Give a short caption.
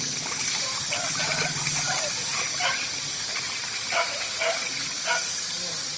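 People talking outdoors.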